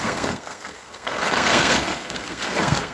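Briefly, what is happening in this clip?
A snow-covered tarp being pulled and dragged off a machine: irregular rustling and crinkling of the tarp in uneven bursts with short pauses, with snow sliding off it.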